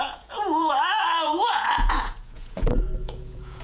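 A high, wavering laugh lasting about a second, its pitch wobbling up and down, followed by a low, steady hum.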